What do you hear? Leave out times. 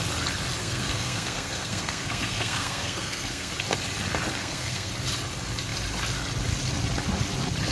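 Chicken pieces sizzling steadily in hot oil in a karahi, stirred and turned with a wooden spatula that knocks lightly against the pan a few times; the chicken is at the frying stage where it is cooked until it turns white.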